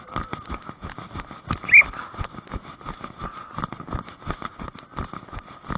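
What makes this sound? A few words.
footsteps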